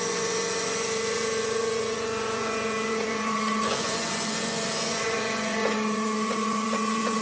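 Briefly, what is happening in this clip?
Hydraulic wood-chip bagging baler running, its electric motor and hydraulic pump giving a steady, loud hum.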